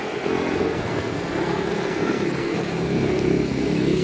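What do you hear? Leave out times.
City street traffic: motor vehicles running and passing.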